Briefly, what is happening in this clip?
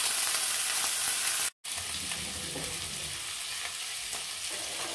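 Squid sizzling as it pan-fries in hot oil in a stainless steel frying pan: a steady hiss with scattered crackles of spattering oil.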